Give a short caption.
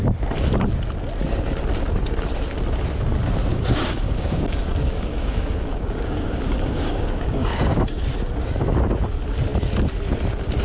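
Wind buffeting the microphone of a mountain bike being ridden along a wet trail. Under it runs the bike's rattling and a string of knocks as it goes over bumps.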